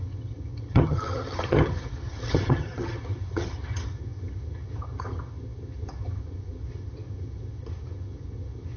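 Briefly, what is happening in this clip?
Aloe vera gel being poured from a plastic jug into a pint glass, with the glass knocking and clinking as it is handled and set down.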